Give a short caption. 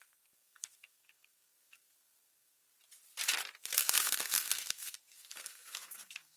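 Paper sheets and glossy magazines being shuffled and handled on a desk.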